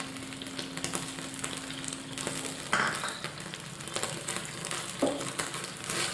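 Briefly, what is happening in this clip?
Onion-and-capsicum sauce sizzling with a steady crackle in a nonstick frying pan.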